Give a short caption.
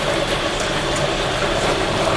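Chili grinding machine running steadily, crushing handfuls of fresh red chilies fed into its hopper.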